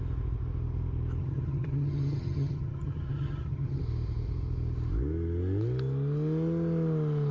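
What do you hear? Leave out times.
Suzuki Hayabusa's inline-four engine on the move.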